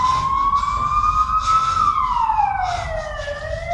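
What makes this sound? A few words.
siren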